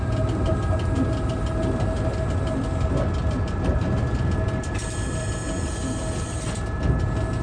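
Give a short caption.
Train running along the track, heard from the driver's cab: a steady rumble with a hum of several held tones.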